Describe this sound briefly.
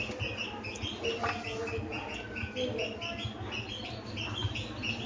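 Birds chirping rapidly and steadily in the background, with faint wet squelching and soft taps from a hand rubbing thick yogurt marinade over chicken in a steel bowl.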